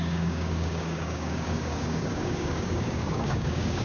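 A 30 hp Yamaha outboard motor on a small aluminium-size 14-foot boat running steadily at speed, heard from aboard, with a steady rush of wind and water.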